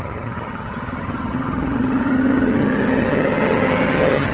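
Honda CRF250L's single-cylinder four-stroke engine accelerating through its stock exhaust. The pitch rises steadily from about one and a half seconds in, then drops briefly near the end as the bike shifts up a gear.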